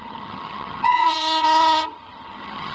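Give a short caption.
Twin WDG-3A diesel locomotives with ALCo 251 engines approaching and passing slowly at the head of an express.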